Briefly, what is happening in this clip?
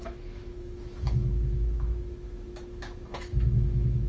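Scattered small clicks and taps of makeup cases and compacts being handled and put away, over a steady faint hum.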